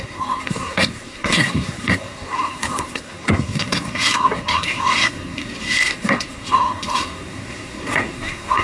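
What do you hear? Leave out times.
Crinkle-cut knife chopping a raw potato on a wooden chopping board.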